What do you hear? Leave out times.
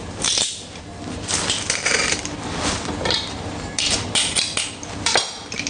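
Stainless-steel garlic press being worked over a steel bowl: a string of irregular metallic clicks and short rasps as the handles are squeezed and the crushed garlic is pushed out.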